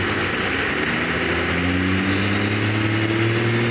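Diesel pickup truck engine revving, its pitch climbing slowly over a few seconds, over a steady hiss.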